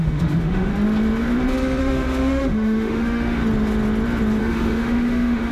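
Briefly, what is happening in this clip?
Skoda Fabia S2000 rally car's naturally aspirated 2.0-litre four-cylinder engine heard from inside the cabin at full stage pace, revs climbing and dropping again and again with quick dips for gear changes and lifts into corners, over a steady rumble of tyres on gravel.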